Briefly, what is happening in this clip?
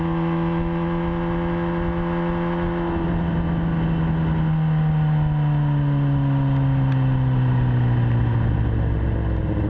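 Sport motorcycle's engine and exhaust at speed on a race track, picked up close from the tail section.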